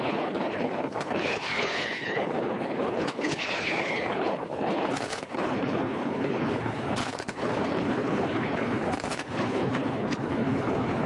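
Daytime fireworks display: a rapid, dense barrage of aerial shell bursts that blends into a continuous rumble, with several sharper bangs standing out every couple of seconds.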